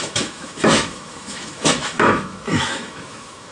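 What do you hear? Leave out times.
Irregular metal clunks and knocks of a Powerflex lower control arm being wrestled into its mounting, an arm that won't go all the way in. There are about ten knocks.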